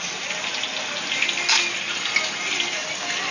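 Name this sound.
teaspoon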